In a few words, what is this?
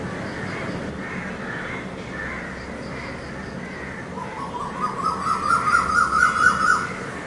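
animal call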